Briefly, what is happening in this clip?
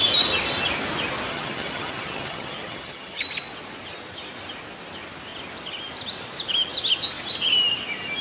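Several birds chirping and trilling in repeated bouts over a steady outdoor hiss.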